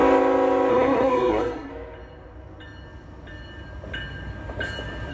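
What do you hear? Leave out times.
Freight locomotive air horn sounding a chord.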